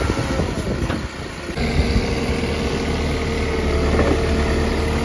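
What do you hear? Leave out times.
Backhoe loader's diesel engine running steadily with a held tone, growing louder a couple of times as the machine works.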